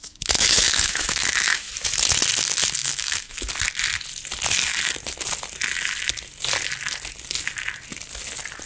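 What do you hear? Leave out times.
Dry, starch-coated soap being crushed, crunching and crackling. There are three bouts, each starting loud and trailing off into smaller scattered crackles.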